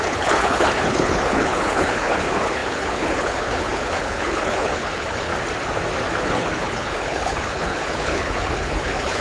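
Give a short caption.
Fast-running flash floodwater rushing down a street after a downpour.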